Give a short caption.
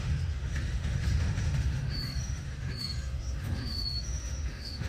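Train rolling by with a steady low rumble, with short high-pitched chirps scattered over it.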